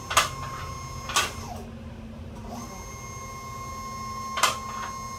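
Four-post car lift raising a car: its electric hydraulic pump motor runs with a steady hum and high whine while the safety latches clack sharply past their slots, four clacks, two near the start and two near the end. The motor cuts off just before the end.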